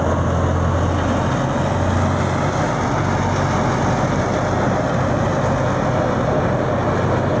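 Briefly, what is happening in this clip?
Tractor-powered wheat thresher running steadily under load as straw is fed in: a continuous drone of the Al-Ghazi tractor's diesel engine and the machine's spinning threshing drum.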